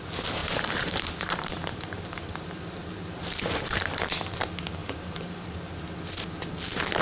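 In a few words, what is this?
piping bag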